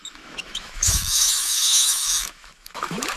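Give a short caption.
A small hooked brook trout splashing at the water's surface as it is reeled in, in two spells after a few light clicks.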